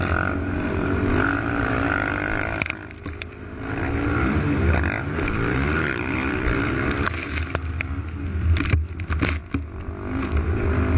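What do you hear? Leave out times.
Onboard sound of a 450cc single-cylinder four-stroke race ATV engine, revving up and down as the throttle opens and shuts around the dirt track. It drops off briefly a few times when the throttle is shut.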